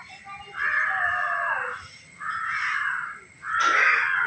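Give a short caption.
Crows cawing, a series of about six harsh calls.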